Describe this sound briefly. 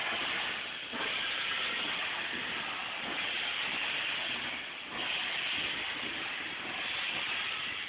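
Steam locomotive 34016 Bodmin, a Bulleid West Country class Pacific, hissing loudly as it blows steam from its cylinder drain cocks while moving off slowly.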